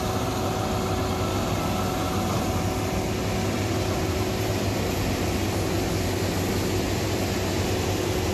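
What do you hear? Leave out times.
Vardhman VCH-2200 tracked combine harvester running while cutting a paddy crop: a steady engine hum with the clatter of the machinery.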